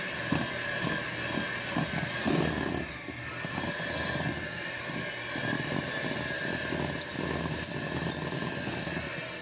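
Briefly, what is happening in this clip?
Electric hand mixer running steadily, its two beaters churning a thick, dry batter of flour and ground nuts in a glass bowl.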